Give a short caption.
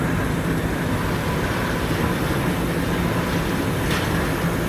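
Class 08 diesel shunter's English Electric six-cylinder engine running with a steady hum as it slowly hauls a rake of coaches. Scattered clicks come from the wheels passing over the rails.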